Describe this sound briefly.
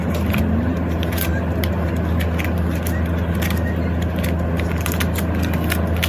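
Plastic binder sleeves crinkling and clicking as the pages of a ring binder are turned and handled, with scattered short sharp clicks over a steady low hum.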